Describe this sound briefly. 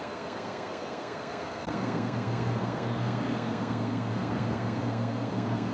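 Steady rushing noise of heavy rain and running floodwater.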